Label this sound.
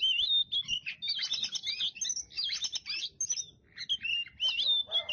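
magpie-robin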